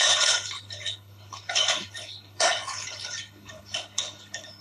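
A hand mashing raw chicken blood in an aluminium pot, breaking up the lumps: a few short scrapes and clinks against the metal pot.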